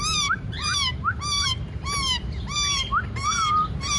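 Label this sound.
parakeet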